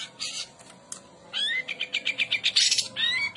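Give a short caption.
Long-tailed shrike (cendet) singing.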